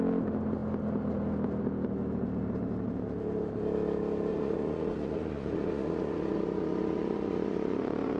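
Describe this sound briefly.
KTM 990 Supermoto's V-twin with a Leovince SBK silencer, pulling up through the gears.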